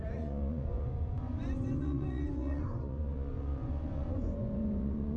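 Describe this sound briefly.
Ferrari 458 Spider's 4.5-litre V8 heard from inside the cabin at track speed. It revs up through the gears and drops back again and again, over a heavy, steady rumble of road and wind noise.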